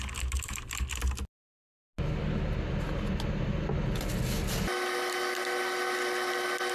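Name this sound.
clicking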